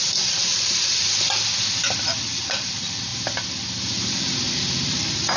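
Steady sizzle of a little water heating in a steel pan, with about half a dozen sharp clicks and knocks as lumps of chopped jaggery are tipped in and land on the metal.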